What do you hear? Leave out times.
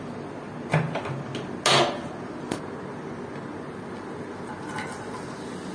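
Sharp clinks and taps of kitchenware against a flat non-stick pan, over a steady low hiss.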